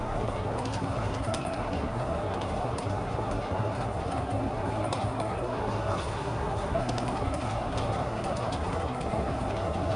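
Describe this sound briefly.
Steady engine and tyre noise heard from inside a moving city bus, with scattered light clicks and rattles.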